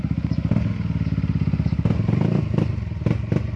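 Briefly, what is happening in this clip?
Yamaha XMAX 300 scooter's single-cylinder engine running through an aftermarket PR2 exhaust: a deep, rapid pulsing note, with the revs rising and falling several times.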